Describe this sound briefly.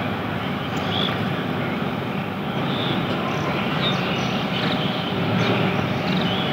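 Steady low outdoor background hum with scattered short, high chirps, like small birds calling.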